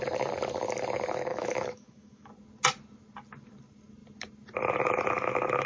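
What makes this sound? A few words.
dab rig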